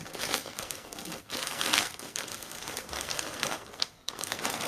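Plastic bread packet crinkling as slices of sandwich bread are pulled out of it, in uneven spurts, with a brief stop about four seconds in.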